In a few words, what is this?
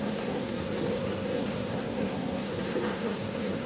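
motor hum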